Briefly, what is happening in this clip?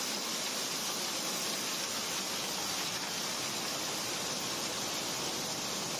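Loose river rock pouring steadily down an unloading chute from a barge hold onto a conveyor belt, a continuous, even rushing noise.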